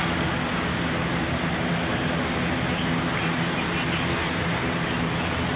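Steady rumble of jet engines from a four-engine Boeing 747-400 on final approach, mixed with road traffic noise. Two short hissy bursts come right at the start.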